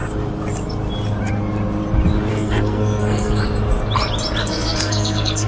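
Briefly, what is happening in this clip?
Small birds chirping.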